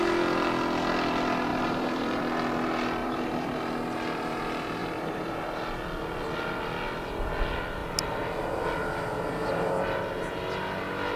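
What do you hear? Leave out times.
A radio-controlled scale warbird's 120 cc Fiala FM120i2 engine and propeller running in flight overhead. Its engine note rises and falls in pitch and loudness as the plane flies past and turns.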